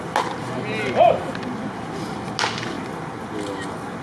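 A pitched baseball hitting the catcher's leather mitt with a sharp pop just after release, followed a second later by a short shout. Another sharp pop comes a little past halfway through.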